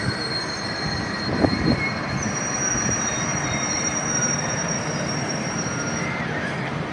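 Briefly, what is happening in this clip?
Union Pacific streamlined passenger cars rolling past on steel wheels: a steady rumble of wheels on rail with thin high wheel squeals.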